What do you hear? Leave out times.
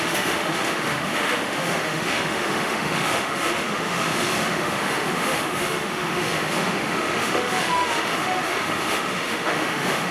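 A freight train's loaded container flat wagons roll past at speed in a steady rush of wheel and rail noise, with faint clacks as the wheels cross the rail joints.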